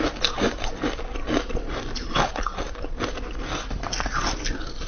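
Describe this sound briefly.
Carbonated ice coated in matcha powder being bitten and chewed close to the microphone: a dense, rapid crunching that goes on throughout.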